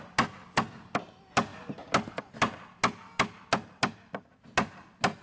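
Hammer blows on wood in a steady, even rhythm of about two to three strikes a second, from work on a hand-built wooden boat.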